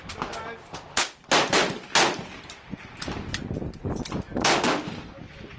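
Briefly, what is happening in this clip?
Gunshots on a shooting range: about six loud reports, each with a ringing tail, among many fainter shots from other shooters.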